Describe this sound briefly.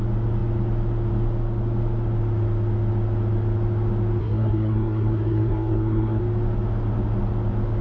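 1967 Chevrolet V8 car running at road speed, heard from the car: a steady low engine drone with road and wind noise.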